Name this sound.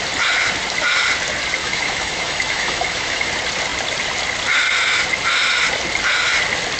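animal calls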